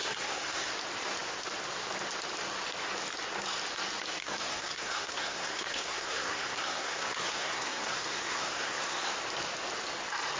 Düstere Str., Göttingen, Germany - Sound of rain recorded at the hallway facing the bike yard
Recorder: SONY IC recorder ICD-PX333
Raindrops falling on suface of different materials, including cans, glass bottles, slates, etc.